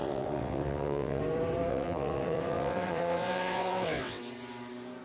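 MotoGP racing motorcycle accelerating hard, its engine pitch climbing, then falling steeply as it passes about four seconds in, after which the engine sound is quieter.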